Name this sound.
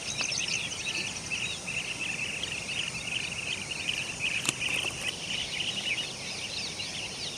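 bee-eater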